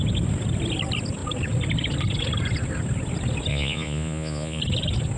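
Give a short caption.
Outdoor riverside ambience: small birds chirping again and again over a steady low rumble, with a constant thin high-pitched hiss.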